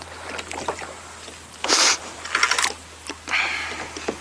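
Soft clicking from the fishing rod and reel as a fish is played, a quick run of ticks about two and a half seconds in, with a short rushing puff just before it and another softer one near the end.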